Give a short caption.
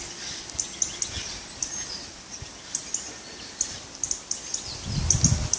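European goldfinches twittering in the trees: quick, scattered high chirps throughout.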